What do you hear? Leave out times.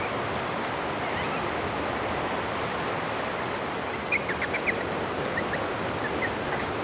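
Steady rush of flowing water.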